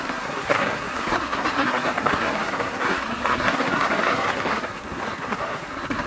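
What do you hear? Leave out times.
Steady rushing noise of riding in a moving vehicle over desert sand.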